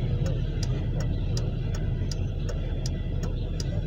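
Steady, even ticking about two and a half times a second over the low rumble of a Norfolk Southern freight train passing a road crossing, heard from inside a waiting car.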